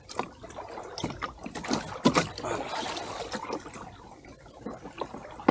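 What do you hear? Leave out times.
Irregular knocks, clicks and rustles of fishing line and gear being handled in a kayak.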